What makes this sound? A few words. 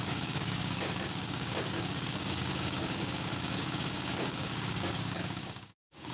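motorcycle engine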